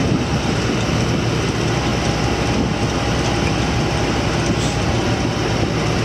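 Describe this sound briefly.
A 1998 IHI 35J mini excavator's diesel engine runs steadily under load while the machine travels on its tracks, with a continuous mechanical clatter.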